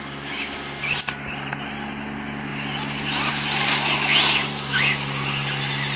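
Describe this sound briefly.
Radio-controlled monster truck driving over a dirt yard, with loud surges of motor and tyre noise as it speeds about.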